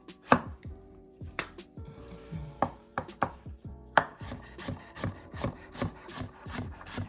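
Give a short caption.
Chef's knife dicing a peeled potato on a wooden cutting board.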